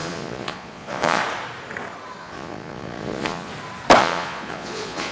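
Skateboards rolling on a concrete floor, with two loud board slaps or landings about half a second in and about three and a half seconds in, each ringing out in the echoing warehouse hall.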